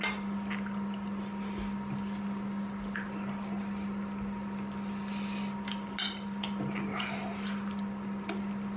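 Someone chewing sticky, gooey microwaved marshmallow: soft wet mouth sounds and a few light clicks, the sharpest about two-thirds of the way through, over a steady low electrical hum.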